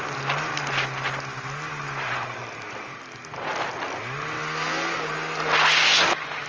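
Snowmobile engine running through deep powder. Its pitch climbs, then drops back twice as the throttle is opened and eased. About five and a half seconds in, a loud rushing hiss briefly covers it.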